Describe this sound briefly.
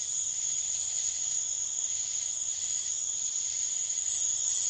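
A steady chorus of night insects.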